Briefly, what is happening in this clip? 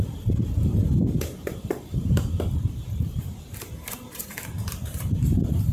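A deck of tarot cards being shuffled by hand: irregular soft rustling and handling thumps.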